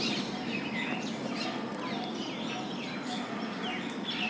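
Birds chirping, many short quick chirps overlapping.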